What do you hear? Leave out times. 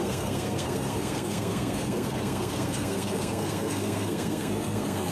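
Sonalika tractor's diesel engine running steadily under load as it tows a truck stuck in mud on a rope.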